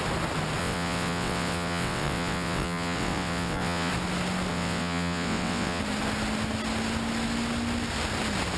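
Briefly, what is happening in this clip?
Morgan 4/4 race car's four-cylinder engine at racing speed, heard from the open cockpit. Its note climbs steadily and drops back sharply several times, under heavy wind rush on the microphone.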